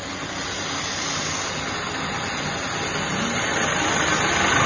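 Milling machine spindle running a carbide end mill through the finish pass of a keyway slot in 1018 steel, under a steady hiss from the coolant mist nozzle. The sound slowly grows louder, and a low hum comes in near the end.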